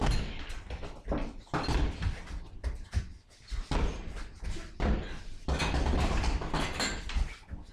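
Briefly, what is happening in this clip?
Kicks and punches landing on a hanging heavy punching bag and a freestanding training dummy: a long run of thuds in irregular bunches.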